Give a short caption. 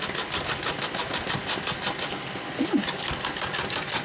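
Vegetables being grated on a stainless steel box grater.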